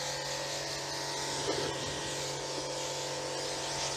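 Electric pressure washer running steadily, its motor humming under the hiss of the water jet spraying a car.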